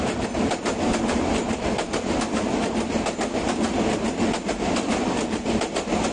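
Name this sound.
train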